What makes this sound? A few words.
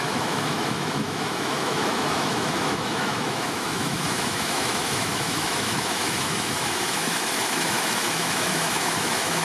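fountain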